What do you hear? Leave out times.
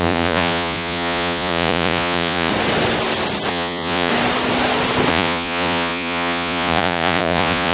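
Polaris Rush Pro-R two-stroke snowmobile running along at speed, its engine note rising and falling under heavy wind rush on the microphone.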